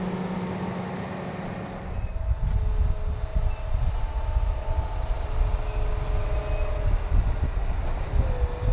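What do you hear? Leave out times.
John Deere 7750 self-propelled forage harvester chopping ear corn, its engine and cutterhead running steadily with a constant hum.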